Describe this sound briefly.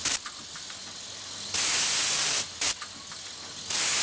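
Automatic vertical packaging machine running through its cycle.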